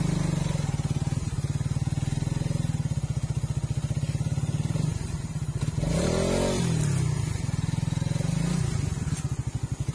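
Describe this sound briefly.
Suzuki Raider 150 Fi motorcycle's single-cylinder four-stroke engine running under way, the revs swelling and dropping back several times.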